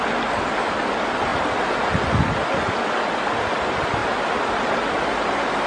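Steady rushing noise of river water, with a few low bumps and a brief thump a little over two seconds in.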